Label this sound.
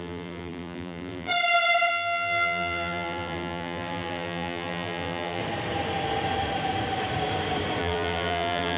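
train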